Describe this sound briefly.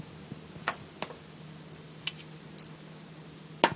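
Small metal tag on a cat's collar clinking and jingling as the cat moves, in scattered light metallic clicks.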